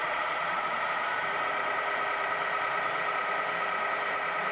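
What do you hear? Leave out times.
Radio-controlled scale model trucks running: a steady mechanical hum with a whine whose pitch slides briefly a few times as they drive.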